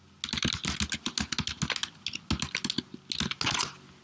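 Typing on a computer keyboard: a quick run of key clicks, with a short pause about halfway through.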